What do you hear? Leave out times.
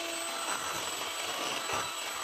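Electric hand mixer running steadily at high speed, its beaters whisking thin, runny sponge-cake batter of eggs, sugar and flour, which is being beaten until it thickens.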